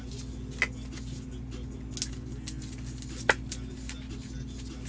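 Hard plastic card holder clicking as gloved hands handle it: two short sharp clicks, a small one just under a second in and a louder one about three and a half seconds in, over a steady low hum.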